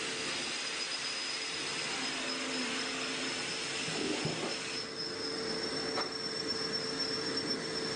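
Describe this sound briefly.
Okuma Millac 800VH 5-axis CNC machining center running as its head and pallet move: a steady hiss over a humming tone.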